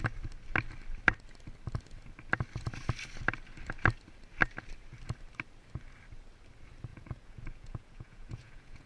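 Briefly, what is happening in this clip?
Mountain bike riding fast down forest singletrack, heard from a camera mounted on the rider or bike: tyres rolling over dirt and dry leaves, with frequent irregular knocks and rattles as the bike jolts over roots and bumps, over a steady rumble of wind and motion.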